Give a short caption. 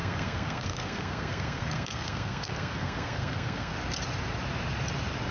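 Scattered small clicks and crackles as a macaque picks and peels the skin off a piece of food with its fingers, over a steady low rumble.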